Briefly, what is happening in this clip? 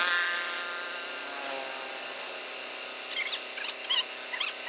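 Hand-tool work on a motorbike ignition coil held in a steel bench vise, over a steady hiss.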